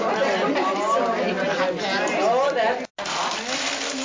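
A group of women laughing and talking over one another. The sound drops out completely for a moment about three seconds in.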